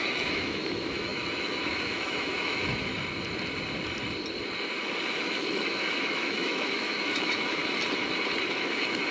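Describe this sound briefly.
Rain and hail falling steadily, with wind gusting on the microphone.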